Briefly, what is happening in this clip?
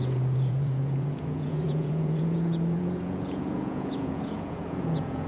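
Freight train of boxcars rolling past, steel wheels clicking rapidly over rail joints amid a steady rumble.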